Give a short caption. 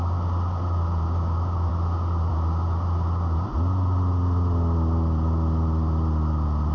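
Cessna 172's single piston engine and propeller droning steadily in flight, heard from inside the cabin.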